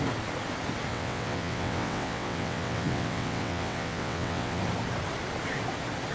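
A steady, even rushing hiss with no clear engine sound or distinct events.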